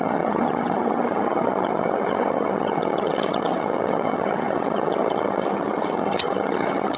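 Steady outdoor background noise with faint bird chirps, broken near the end by two sharp clicks less than a second apart.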